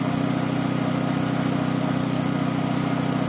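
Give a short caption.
Cast-iron Briggs & Stratton single-cylinder flathead engine running steady and even at its governed top speed of about 3,700 rpm on aviation fuel, with the ignition timing retarded to 25° before top dead center.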